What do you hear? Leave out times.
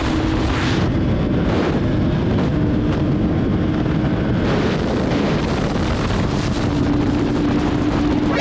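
Motorcycle engine running at a steady cruising speed on the road, its note holding one pitch and slowly drifting upward, with wind rushing over the microphone.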